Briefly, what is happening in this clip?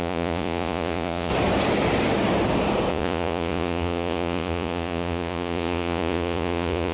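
Steady hiss of rain and small hail falling outside.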